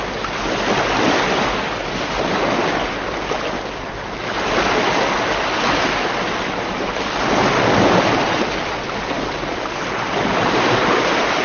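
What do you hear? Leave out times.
Ocean surf.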